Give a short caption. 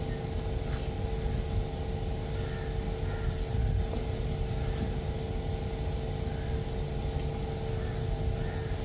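Steady hum of outdoor misting fans spraying water mist, with a constant motor tone over a low, uneven rumble.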